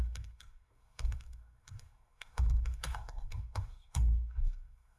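Typing on a computer keyboard in quick bursts of keystrokes with short pauses between, the heaviest keystroke about two-thirds of the way in.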